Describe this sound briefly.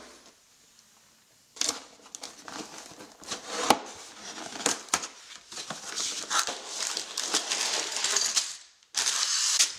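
A cardboard LEGO set box being torn open by hand and its plastic bags of pieces crinkling and rattling: a run of crackling, tearing and clicking handling noise.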